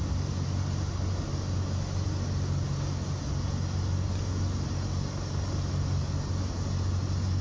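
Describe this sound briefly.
Cabin noise of an ETR470 electric tilting train running at speed: a steady rumble of wheels on track.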